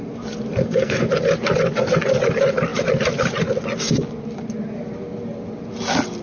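Borax-activated clear-glue slime being kneaded and stretched by hand in a plastic bowl: a rapid run of small wet clicks and squishes, then a sharp knock about four seconds in and a softer one about two seconds later.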